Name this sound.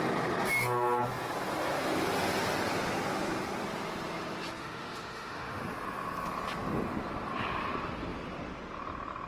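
truck horn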